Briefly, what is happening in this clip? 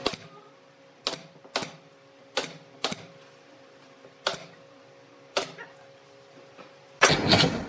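Steel bar clamps being handled on a pine panel.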